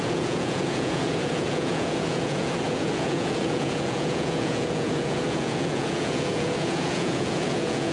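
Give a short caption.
Claas Jaguar forage harvester running steadily under load as it chops corn for silage, with a tractor engine running alongside. It is one constant, even machine sound with no breaks.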